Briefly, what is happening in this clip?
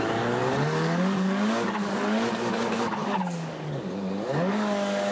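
Ford Sierra Cosworth's turbocharged 2.0-litre four-cylinder engine heard from inside the cabin, revving up and down over and over as the car is drifted, with tyres squealing.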